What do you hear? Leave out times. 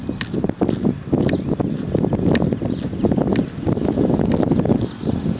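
Wind buffeting the microphone in irregular gusts, with scattered light clicks and scuffs over it.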